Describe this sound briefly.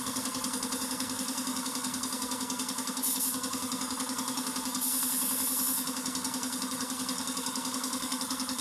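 Steady machine hum, with short bursts of hiss from a gravity-feed spray gun laying down clear coat, several times over.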